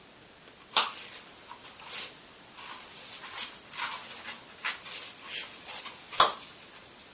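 Cardboard box scraping and rustling on a wooden floor as a cat pushes into it, in short irregular scuffs, with a sharp knock about a second in and a louder one near the end.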